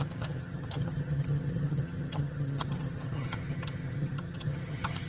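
Scattered, irregular clicks of a computer mouse and keyboard being worked, over a faint steady hum.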